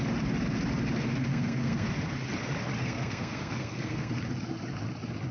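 Yamaha V6 150 Saltwater Series II two-stroke outboard in neutral, its engine note fading down about one and a half seconds in, over the rush of water along the hull as the boat coasts off the plane.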